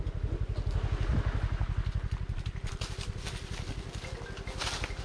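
Motorbike engine idling with an even, rapid low putter. A few dry crackles, like dead palm fronds being stepped on, come over it, the sharpest near the end.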